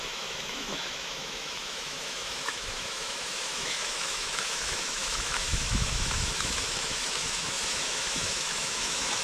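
Toad meat curry sizzling and frying in a wok over a wood fire, a steady hiss.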